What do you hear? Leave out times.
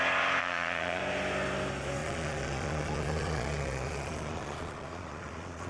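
Motor vehicle engines passing on the road.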